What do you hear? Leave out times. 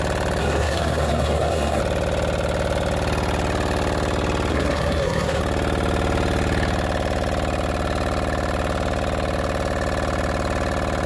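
Small air-cooled single-cylinder diesel engine of a pressure washer running steadily on test after repair.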